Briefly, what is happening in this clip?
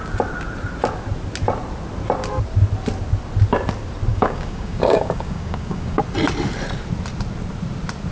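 Knife chopping vegetables on a cutting board.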